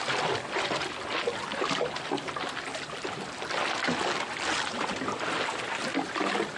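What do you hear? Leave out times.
River water lapping and splashing irregularly against a concrete embankment and rocks.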